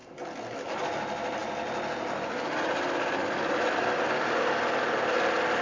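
Electric sewing machine stitching a seam through paired fabric squares, running steadily. It starts just after the beginning and gets a little louder over the first few seconds.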